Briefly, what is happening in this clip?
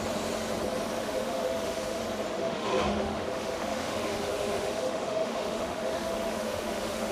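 JCB 140 excavator's diesel engine running steadily under working load, with a constant hydraulic pump whine, heard from inside the operator's cab as the boom and bucket work.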